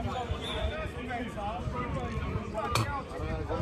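Players' voices calling across a five-a-side football pitch, with one sharp thud of the ball being kicked about three seconds in.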